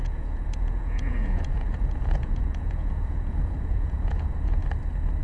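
Car on the move: a steady low rumble of engine and road noise, with scattered faint ticks.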